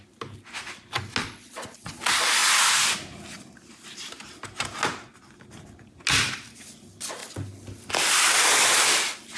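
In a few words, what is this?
pry tool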